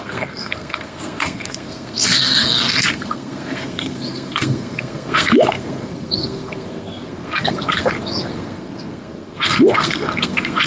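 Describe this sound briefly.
Small Pop-R P50 topwater popper worked quickly across the water surface: a run of short, wet pops and spits.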